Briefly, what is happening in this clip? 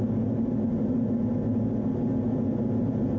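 Steady, loud drone heard inside an A-10 Thunderbolt II's cockpit in flight: its twin TF34 turbofan engines and the airflow over the canopy, with a faint steady whine above the low rumble.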